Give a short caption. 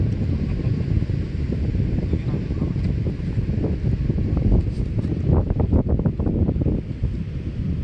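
Wind buffeting the microphone: a heavy, uneven low rumble throughout, with faint voices in the background.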